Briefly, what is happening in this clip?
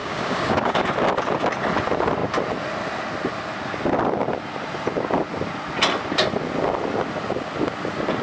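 Komatsu PC200 hydraulic excavator's diesel engine running under load while it digs soil.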